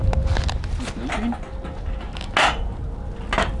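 Wind rumbling on the microphone, with light metallic clicks and rattles from a wire cage live trap. About two and a half seconds in comes one short, loud noisy burst.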